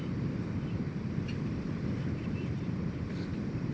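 Private jet cabin noise in flight: a steady low rumble.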